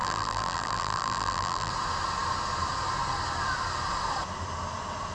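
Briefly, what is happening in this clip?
Valve seat cutting machine's spindle running steadily with a high whine as it cuts an intake valve seat in a cylinder head.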